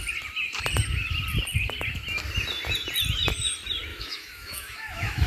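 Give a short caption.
A chorus of small birds chirping and calling continuously, many short, quick notes overlapping.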